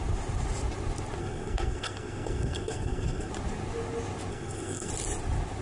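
Hands handling a cardboard phone box, a fingernail picking at its seal sticker and peeling it off. A sharp click about one and a half seconds in is the loudest sound, followed by a few lighter ticks, and a brief hiss about four and a half seconds in as the sticker comes away.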